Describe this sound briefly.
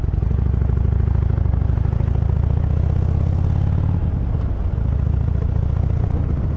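Harley-Davidson Iron 883's air-cooled V-twin running steadily as the motorcycle rides along, picked up by a microphone mounted inside the rider's helmet.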